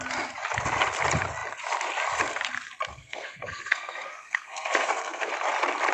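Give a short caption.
Plastic toy trucks pulled on a string over gravel, their wheels rolling and scraping on loose stones with a steady crunching rattle.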